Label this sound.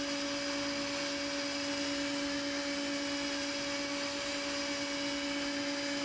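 CNC mill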